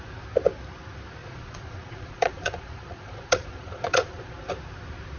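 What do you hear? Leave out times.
Light, sharp clicks and taps of small plastic miniature toy kitchen pieces being picked up and set down on a plastic toy table, about nine in an irregular string.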